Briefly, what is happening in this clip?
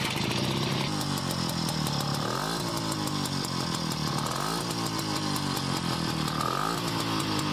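Bastert FM100 light motorcycle's small two-stroke engine running under way, its pitch rising and falling several times as it revs up and drops back.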